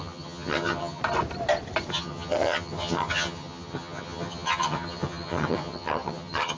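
Spoons and a serving ladle clinking and scraping against metal bowls and a pot, a string of irregular short clinks and knocks.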